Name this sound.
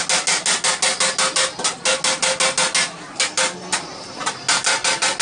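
ratchet wrench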